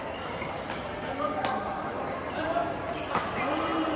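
Badminton play in a large echoing hall: several sharp racket strikes on the shuttlecock, the loudest about one and a half seconds in and again near three and a half seconds, with people's voices in the background.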